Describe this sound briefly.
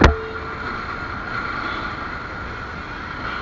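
Motorcycle ride through city traffic, heard from a helmet-mounted camera.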